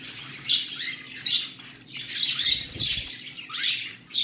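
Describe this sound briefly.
Budgerigars chattering: a busy stream of short, quick chirps and warbles, with a few thumps scattered through.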